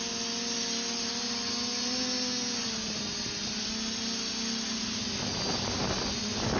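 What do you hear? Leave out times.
FPV drone's electric motors and propellers whining, the pitch wavering up and down as the throttle changes, over a constant high whine.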